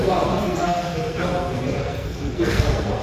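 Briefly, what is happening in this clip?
Indistinct background talk from several people in a wrestling training hall, with no clear words.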